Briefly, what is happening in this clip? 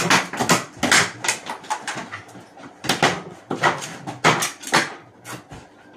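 Hand tool scraping and scratching at the top of a wall in quick, irregular strokes with light knocks, in a small, hard-walled room.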